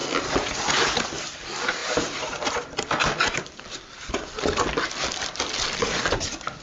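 Cardboard packaging being handled and opened: the box and its inner insert rub, scrape and knock in an irregular run of rustles and light clicks, with some crinkling of plastic wrapping.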